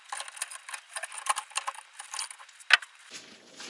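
Light, scattered metallic clicks and scrapes of pliers straightening the hooked solid copper wire ends that came off an old switch, with one sharper click a little past two and a half seconds in.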